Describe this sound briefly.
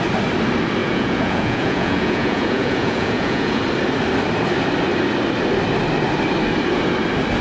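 Container freight train's wagons rolling past at speed, close by: a loud, steady rumble of wheels on rails with clickety-clack.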